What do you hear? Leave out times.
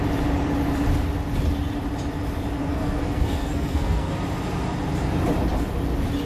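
Cabin noise of a Nova LFS diesel transit bus under way: its Cummins L9 engine and ZF six-speed driveline drone steadily over road rumble.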